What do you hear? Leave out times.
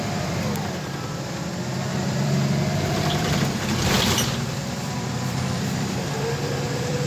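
MAN Lion's City bus on the move, heard from inside the passenger cabin. A steady engine drone runs under a whine that rises and falls as the bus speeds up and slows.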